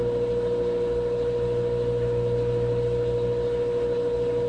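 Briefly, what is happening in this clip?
Electrolux LFE14 front-loading washing machine in its final high-speed spin.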